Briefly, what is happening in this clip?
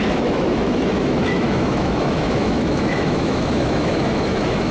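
Paris Métro line 13 train (MF 77 stock) coming out of the tunnel and running in along the station platform: steel wheels on rail and the train's running gear make a loud, steady rumbling rush.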